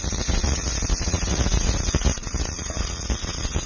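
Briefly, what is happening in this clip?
MIG (gas metal arc) welding arc laying a bead on structural steel, a steady crackling buzz.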